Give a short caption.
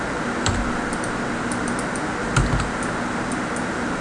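Scattered sharp clicks of a computer mouse and keyboard, a few at a time, as vertices are selected in a 3D modelling program. They sit over a steady recording hiss with a faint low hum.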